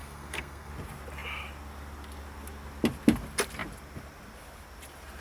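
Light handling clicks and knocks: one a little under half a second in, then three sharper ones close together between about three and three and a half seconds in, over a low steady hum.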